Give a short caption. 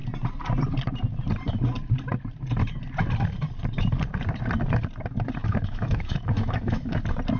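Horse-drawn wagon rolling along a paved street: the wheels give a steady low rumble, with dense clattering and rattling of the wagon and the horse's hooves clopping on the asphalt.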